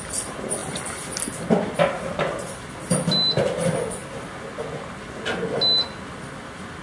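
Two short, high beeps from a Cosori food dehydrator's touch control panel, a little over two and a half seconds in and again about five and a half seconds in, as the temperature setting is stepped down. Faint knocks and rattles sound in the background.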